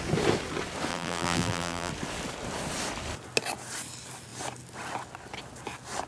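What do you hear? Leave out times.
Handling noises: a metal spoon stirring and scraping in a small metal camp pot, and the rustle and crinkle of tent fabric being folded on sandy ground, with scattered short clicks and scrapes.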